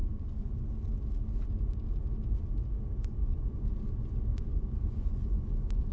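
Steady loud low rumble with a faint constant hum, of the kind a moving vehicle makes, broken by a few faint ticks.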